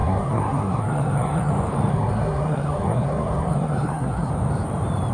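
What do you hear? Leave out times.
Outdoor pasture ambience: a steady low hum under a thin, steady high-pitched whine, with a few faint short bird chirps.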